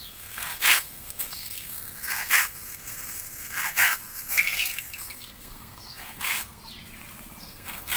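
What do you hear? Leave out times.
A sickle blade cutting through a bundle of dry straw: a series of short, crisp crunches, about six of them at uneven intervals, with the straw rustling between them.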